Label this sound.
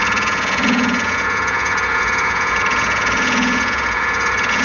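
wood lathe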